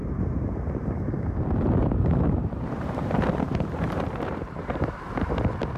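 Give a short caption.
Wind buffeting the microphone over the road and engine rumble of a moving car.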